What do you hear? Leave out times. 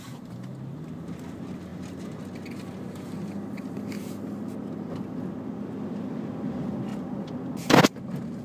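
Car engine and road noise heard from inside the cabin while driving.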